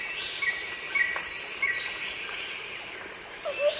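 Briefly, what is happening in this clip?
Nature-sound background track of birds chirping and insects trilling.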